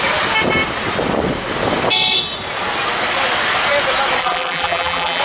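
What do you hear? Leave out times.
Busy street traffic with repeated vehicle horn honks over a steady traffic hum.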